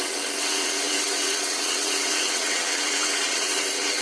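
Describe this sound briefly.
Electric hand mixer running steadily, its motor giving an even hum as the beaters whip a runny mixture in a glass bowl.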